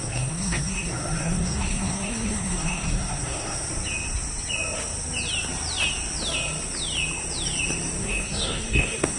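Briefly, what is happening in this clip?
Garden bird and insect sounds: a steady high-pitched insect drone.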